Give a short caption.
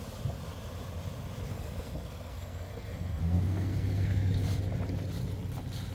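A pickup truck driving through a flooded stretch of gravel road and passing close.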